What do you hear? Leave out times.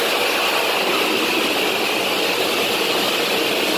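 High-pressure water spray from a truck-wash pressure wand hitting a semi truck.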